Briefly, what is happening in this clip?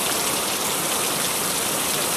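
Heavy rain falling steadily: a dense, even hiss with faint ticks of individual drops.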